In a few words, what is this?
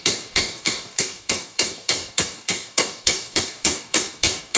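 hammer and chisel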